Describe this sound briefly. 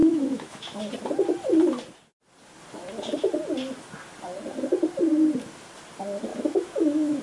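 Domestic pigeons cooing.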